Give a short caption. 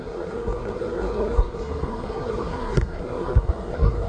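A honeybee colony humming in an open hive: a steady drone with one held tone.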